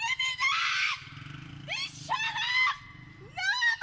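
A woman screaming and shouting in high-pitched cries, several short outbursts with brief gaps between them, and a short hiss of noise about a second in.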